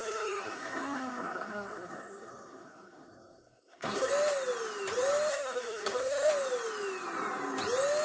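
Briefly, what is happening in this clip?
Corded stick vacuum cleaner's motor switched on and off again and again. It spins up to a steady whine and winds down with falling pitch, and several times it is flicked on only briefly, rising and dropping in quick succession. This is the on/off switch being tested after a repair that bent the switch pin so the push rod reaches it.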